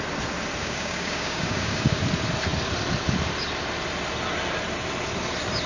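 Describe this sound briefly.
Steady road and engine noise from a vehicle driving through city streets.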